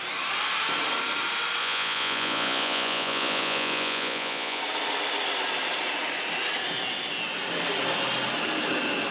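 Corded electric drill spinning a hole saw through a car's sheet-metal door skin: a steady motor whine over the grinding of the saw teeth on the metal. The whine sags a little in pitch a few seconds in, then recovers.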